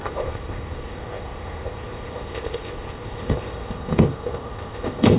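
Hands working the plastic intake cover and its fasteners in an Audi engine bay: a few knocks and clicks, the loudest cluster near the end, over a low steady rumble.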